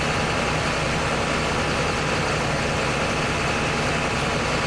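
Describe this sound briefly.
John Deere 8100 tractor's six-cylinder diesel running steadily under load, heard from inside the cab.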